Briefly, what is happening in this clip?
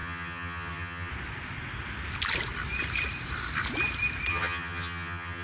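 Lake water lapping and sloshing around a golden retriever wading in it, with a few sudden small splashes as it moves, over a steady low rumble.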